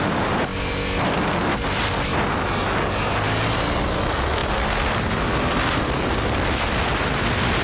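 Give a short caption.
Heavy wind rushing over the microphone of a 2020 Yamaha MT-07 riding at speed, with the bike's 689 cc parallel-twin engine running underneath. Later on the engine note rises in a few sweeps as it accelerates.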